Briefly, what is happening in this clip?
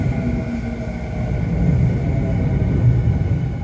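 Electric commuter train on the Tokyu Toyoko Line running in along the platform.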